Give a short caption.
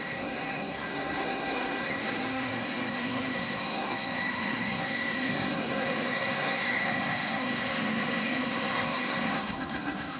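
Scale radio-controlled model helicopter flying, its motor and rotor making a steady whine.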